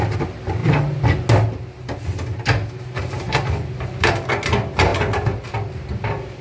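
Irregular knocks, clicks and clatter of hard objects being handled, a dozen or so, over a low steady hum.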